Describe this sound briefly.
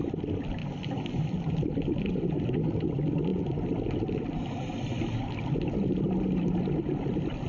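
Muffled underwater sound heard through a dive camera.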